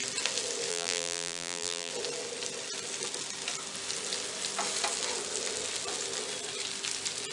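Alu vadi slices, rolled colocasia leaves coated in gram-flour batter, sizzling steadily in shallow oil in a nonstick frying pan. A spatula turns them over to fry the second side, with scattered light scrapes and taps against the pan.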